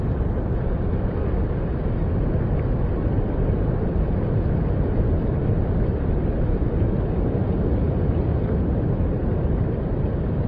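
Ocean surf breaking offshore: a steady, even low rumble of waves with no separate crashes standing out.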